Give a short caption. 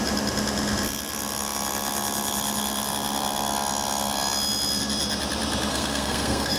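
Table saw with a quarter-inch stacked dado blade switched on and running up to speed.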